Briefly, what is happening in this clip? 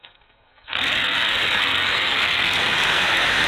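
Cordless reciprocating saw cutting into a metal bucket, running in three goes.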